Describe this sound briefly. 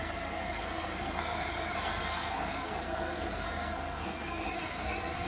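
LNER A4 Pacific steam locomotive 60007 Sir Nigel Gresley standing in steam, giving off a steady hiss with an even rumble beneath it.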